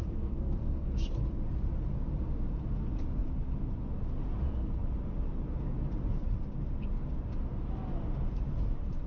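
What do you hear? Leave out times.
Steady low rumble of a car's engine and tyres on asphalt, heard from inside the cabin while cruising at an even speed.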